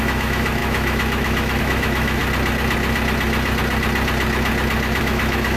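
John Deere 450's engine running steadily at a constant speed, with a thin steady whine above the rumble.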